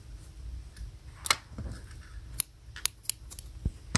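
About half a dozen sharp clicks and light metallic taps, the loudest about one and a half seconds in: small crafting tools such as scissors being picked up and handled on a hard tabletop.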